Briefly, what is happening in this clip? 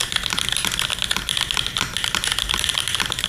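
Continuous typing on a Merisi Works Sessantacinque 65% custom mechanical keyboard: top-mounted, carbon fibre plate, no foam, lubed Cherry MX Black Hyperglide linear switches and CRP PBT keycaps. The key strikes come in a dense, steady stream, broken a few times by brief pauses.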